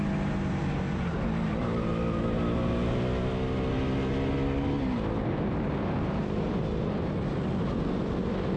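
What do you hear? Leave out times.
Motorcycle engine running while riding, its pitch rising and falling several times with the throttle, over a steady rush of wind and road noise.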